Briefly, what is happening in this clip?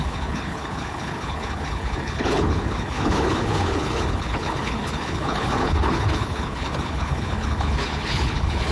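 Heavy diesel engines of a FAW tipper truck and a Shantui SE340 excavator running steadily, with a few louder scrapes and knocks as the excavator bucket scrapes rain-wet soil stuck in the raised tipper body.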